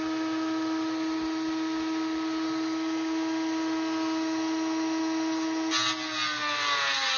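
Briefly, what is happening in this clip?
Handheld rotary tool with a cut-off wheel cutting through the plastic hinge tab of a turntable dust cover: a whining motor under loud grinding, its pitch sagging and recovering as the wheel bites.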